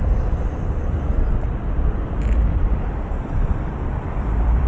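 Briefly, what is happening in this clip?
City street traffic rumble, steady and low.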